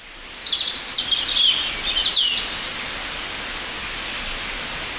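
Wild birds calling over a soft outdoor hiss: a run of quick high chirps in the first half, then fainter thin high calls.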